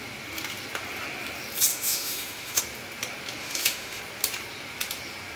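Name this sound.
paper sachet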